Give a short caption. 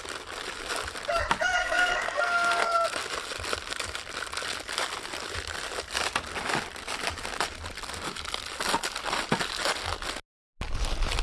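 Plastic instant-noodle packets being torn open and crinkled by hand, a steady run of small crackles.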